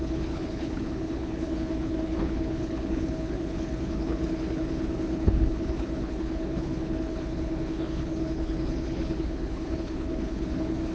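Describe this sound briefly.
Canal tour boat's motor running steadily, a low rumble with a constant hum.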